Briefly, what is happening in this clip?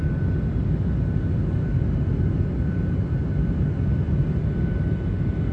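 Cabin noise of a Boeing 737-800 heard from a window seat over the wing during the descent to land: a steady, unchanging low rumble of its CFM56-7B engines and airflow, with a faint steady high tone above it.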